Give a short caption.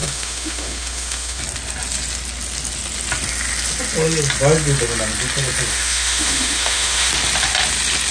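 Salmon fillets and vegetables sizzling steadily on an electric grill pan.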